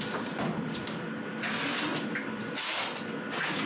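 Kitchen handling noises from fetching a tub of sour cream from a refrigerator: a few short knocks and clicks of the fridge door and plastic container, with a brief rustle about two seconds in.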